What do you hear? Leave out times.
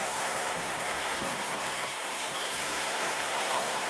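Heavy rain and wind on a moving car, a loud, steady rush heard from inside the cabin, mixed with tyre noise on wet road.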